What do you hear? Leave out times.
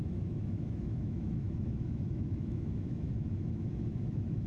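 Steady low rumble of an Emirates Airbus airliner's engines and airflow, heard from inside the cabin at a window seat as the plane climbs after take-off.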